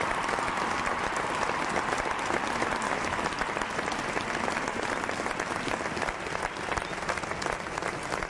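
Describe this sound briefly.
Large crowd of about a thousand people applauding steadily and at length, with voices mixed into the clapping.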